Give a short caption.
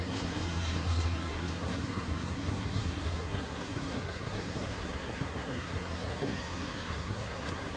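Double-stack intermodal container train passing at track speed: a steady rolling noise of the well cars' wheels on the rails.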